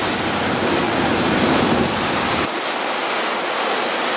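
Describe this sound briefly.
Steady rush of wind and water washing past a moving harbour cruise boat.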